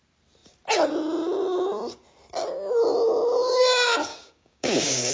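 Bulldog growling in two long drawn-out vocalizations, then a short harsh burst near the end.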